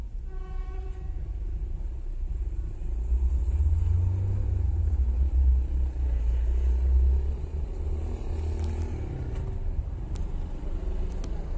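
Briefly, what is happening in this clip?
TEP70 diesel passenger locomotive approaching and passing with an express train: a heavy, steady low rumble from the engine and the rolling train.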